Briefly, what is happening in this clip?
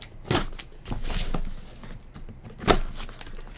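A cardboard shipping case being opened and emptied by hand: cardboard rustling, scraping and tearing.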